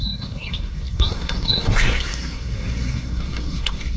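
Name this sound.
fishing reel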